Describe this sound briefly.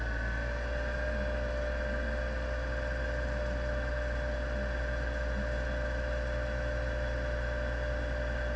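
Apple ProFile 10 MB hard drive running after power-on.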